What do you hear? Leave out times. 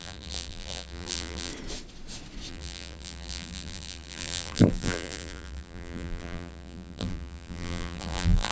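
Baseball trading cards flicked and shuffled through by hand, small soft clicks of card on card.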